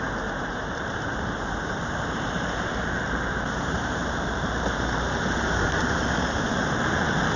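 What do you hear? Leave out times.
Steady outdoor ambient noise: an even hiss with a low rumble underneath.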